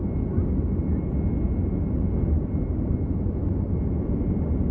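Jet airliner's engines heard from inside the cabin while taxiing: a steady low rumble with a thin, steady high whine.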